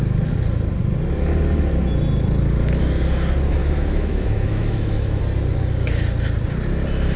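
Yamaha MT-15 motorcycle's single-cylinder engine running steadily as the bike is ridden at low speed, its note shifting slightly with the throttle.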